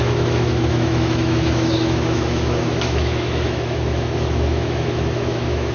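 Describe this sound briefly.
Steady low machinery hum, like ventilation fans running, with a few faint knocks.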